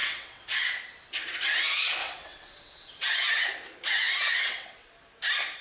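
Roboscooper toy robot's drive motors whirring in six short stop-start bursts as it is driven and turned by remote control.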